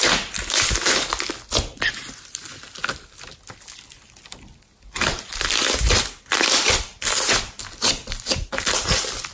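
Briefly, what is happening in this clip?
Hands squeezing and pressing beaded slime, a dense wet crackling and popping that comes in bursts.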